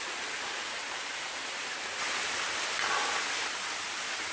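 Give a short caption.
Hot oil sizzling steadily in a cast-iron pan as chunks of beef deep-fry.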